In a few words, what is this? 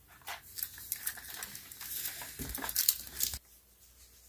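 cardboard box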